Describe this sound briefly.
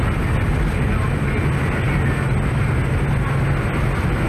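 Fast tour boat running at speed: a steady, loud engine drone under the rush of wake and spray, with wind buffeting the microphone.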